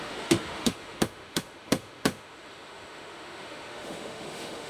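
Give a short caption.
Sharp knocks of wood being struck during the treehouse building.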